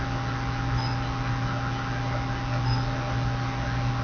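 Steady low electrical hum with a faint hiss, the background noise of a desktop recording setup, with a faint click near the end.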